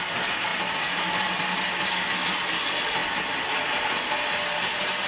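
Sawmill band saw running and cutting lengthwise through an old pine beam, a steady, unbroken noise of the blade in the wood.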